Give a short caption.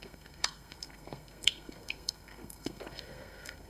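Close, wet mouth sounds of people chewing eba and okra soup with meat, with a scatter of short sharp smacks.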